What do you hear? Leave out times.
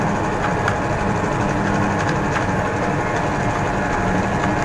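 Steady mechanical hum in the background.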